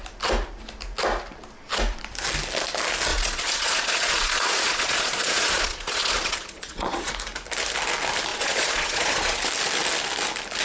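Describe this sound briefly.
A kitchen knife slicing a green onion on a wooden cutting board.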